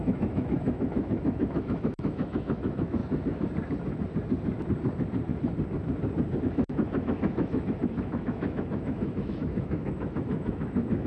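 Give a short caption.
Stanier Duchess class four-cylinder Pacific steam locomotive working a train, its exhaust beating in a fast, even rhythm over the rumble and clatter of the train on the rails.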